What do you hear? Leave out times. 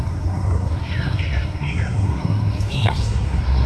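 Wild birds chirping and singing, short calls scattered throughout, over a steady low rumble.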